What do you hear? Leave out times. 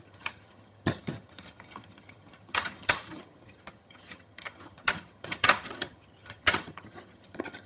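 Irregular string of sharp plastic clicks and snaps as an HP Stream 13 laptop's plastic display lid is pried apart and handled, its clips releasing and parts knocking together.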